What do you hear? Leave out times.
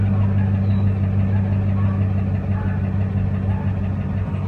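Ford F-150 pickup's engine idling with a steady low hum, heard from inside the cab.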